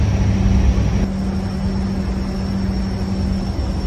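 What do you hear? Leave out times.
C-130 Hercules turboprop engines running steadily.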